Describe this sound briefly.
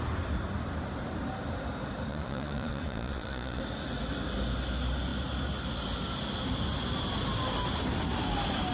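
SEPTA PCC trolley car running on its street tracks amid city traffic.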